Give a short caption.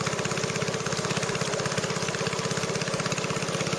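Small boat's engine running steadily under way: a constant low drone with an even hiss of water and air above it.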